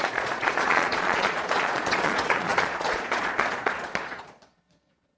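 Audience applauding, many hands clapping together, dying away about four and a half seconds in.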